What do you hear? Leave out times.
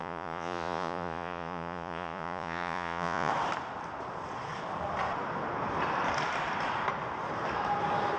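Ice hockey skates scraping and carving on rink ice.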